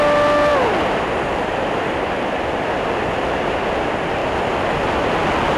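Wind rushing over the nose-mounted camera of a Yagi electric flying wing RC plane in flight. The electric motor and propeller whine holds a steady pitch, then drops away and stops about half a second in. After that only the steady wind noise remains.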